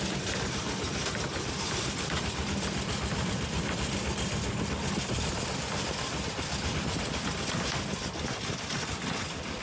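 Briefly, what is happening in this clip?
A two-wheel walking tractor's single-cylinder diesel engine runs steadily while towing a loaded trailer over a rough dirt track. Sharp knocks and rattles come now and then from the trailer's metal frame.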